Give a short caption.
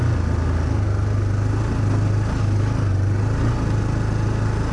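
A vehicle engine running continuously close to the microphone, its pitch stepping up and down as the throttle changes.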